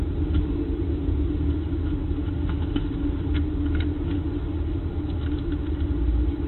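Steady low hum, with faint scattered ticks and scratches of peregrine falcon chicks' feet shifting on the nest box's gravel floor.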